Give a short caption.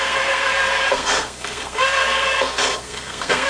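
Rotary telephone dial being dialled.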